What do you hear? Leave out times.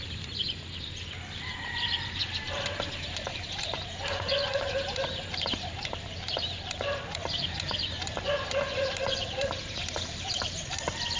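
Irregular sharp clicks and taps mixed with chirping animal calls.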